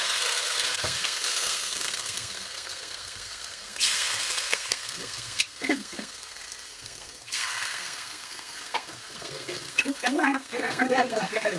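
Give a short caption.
Batter-coated tapioca strips sizzling in hot oil in a frying pan.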